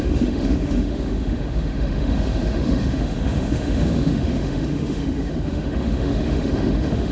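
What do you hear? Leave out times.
Freight train rolling past at close range: a steady rumble and clatter of tank cars and boxcars on the rails.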